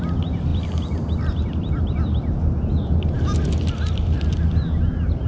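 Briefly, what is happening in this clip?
Many birds chirping and calling in short, rising-and-falling notes over a steady low hum.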